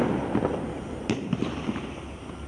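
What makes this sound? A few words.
fireworks cake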